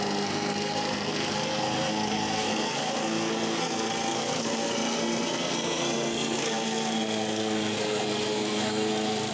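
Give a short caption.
Walk-behind petrol lawn mower with a Briggs & Stratton engine running steadily while cutting grass, its engine note wavering a little in pitch.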